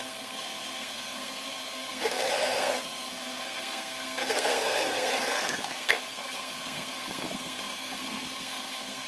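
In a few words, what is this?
sewing machine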